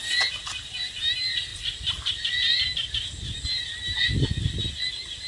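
A steady chorus of high, rapid chirps from small animals. There are a few low thumps about three and a half to five seconds in.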